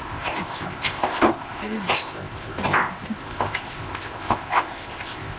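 Knife cutting pork on a wooden cutting board: irregular knocks of the blade through the meat onto the board, with a few clinks of dishes.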